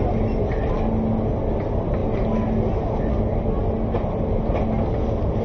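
Busy convenience-store ambience: a steady low rumble of room noise with indistinct customer chatter in the background.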